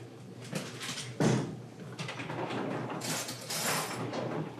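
Kitchen handling noises: a solid thump about one and a half seconds in, then a stretch of rustling and a sharp click near the end.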